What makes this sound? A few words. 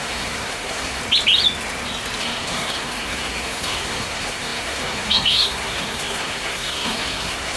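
bulbul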